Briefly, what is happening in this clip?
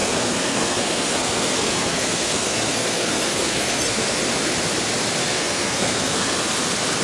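A thin waterfall pouring down a rock face into a pool, a steady even rush of water. It is running with little water, not very strong.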